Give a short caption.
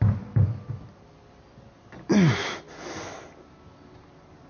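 A man breathing hard with effort.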